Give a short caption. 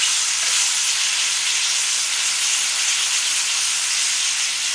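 Hot oil sizzling steadily in a cast-iron pan as beef strips and vegetable halves fry, stirred and turned now and then with a knife blade.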